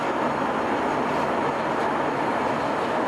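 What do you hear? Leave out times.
Sapporo Namboku Line 5000-series rubber-tyred subway train heard from inside the car, running with a loud, steady noise.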